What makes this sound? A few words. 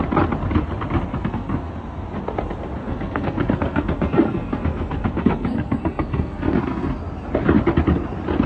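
fireworks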